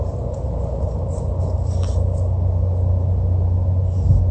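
Industrial plant machinery running with a steady low engine-like roar and a droning hum with harmonics, the hum swelling a little after a second or two. The recordist blames the noise on failing equipment.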